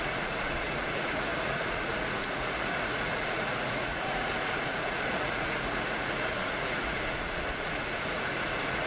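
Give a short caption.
Steady hum and hiss of a Hanshin 5500 series electric train heard from the cab, holding even throughout with no rising or falling whine.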